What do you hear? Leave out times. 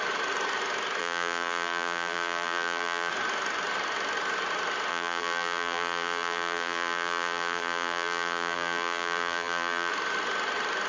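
8mm film projector running: a steady mechanical whir with a constant high whine, unchanging throughout.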